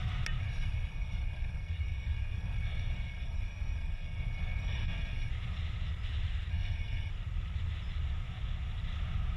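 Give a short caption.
Wind rushing over an action camera's microphone in paraglider flight: a steady low rumble with a hiss that swells and fades.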